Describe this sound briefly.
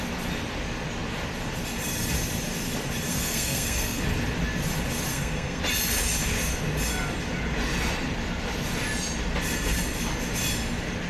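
Kotoden 1200-series electric train running along the line, heard from inside the cab: a steady rumble of wheels on rail with scattered clicks.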